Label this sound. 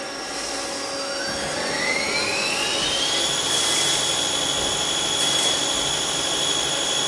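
lathe spindle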